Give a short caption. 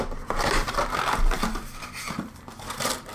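Cardboard of an Upper Deck hockey card box being torn open and its wrapped card packs handled, with irregular tearing and crinkling of wrappers.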